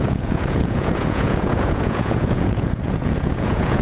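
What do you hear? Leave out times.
Wind buffeting the microphone over a motorcycle engine cruising at around 60 km/h. The noise is loud and steady throughout.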